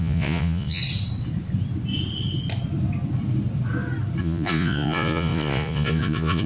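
A pot of peanuts in their shells boiling with a steady low rumble, and birds chirping a few times. About four and a half seconds in, a metal lid clatters as it is put onto the pot, a quick run of clicks and rattles.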